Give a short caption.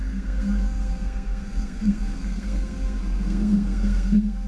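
Fishing boat under way: a steady engine drone with water spraying and rushing along the hull and a heavy low rumble.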